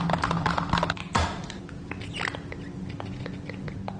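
Long fingernails tapping rapidly on a clear plastic tub lid, a dense flurry of taps for the first second or so, then a short scrape and scattered lighter taps.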